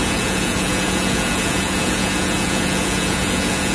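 Main spindle of a 2008 Tsugami SS20 Swiss-type CNC lathe running at 2,000 RPM, a steady mechanical hum with a faint steady tone, held at one speed during a step-by-step spindle speed test.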